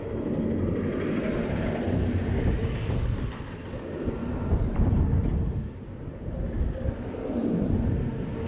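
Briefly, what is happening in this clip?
Wind rushing over a rider-mounted camera's microphone as an SBF Top Hat spinning ride turns, with the ride's steady low rumble beneath. The noise swells and eases in waves as the seats dip and rise.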